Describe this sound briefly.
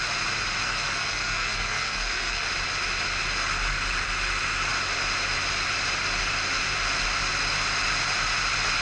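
Motorcycle engine running steadily at riding speed, heard under a strong rush of wind over the mounted camera's microphone.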